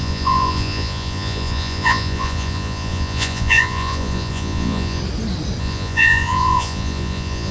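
A cat meowing: a series of short, high meows every one to two seconds, with a longer one about six seconds in.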